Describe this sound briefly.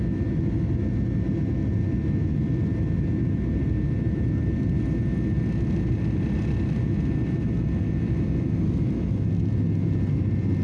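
Boeing 737-800's CFM56-7B turbofan engines at takeoff thrust, heard from inside the cabin.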